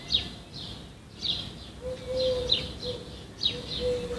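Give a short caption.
Dawn birdsong: many small birds chirping and singing in quick high notes throughout.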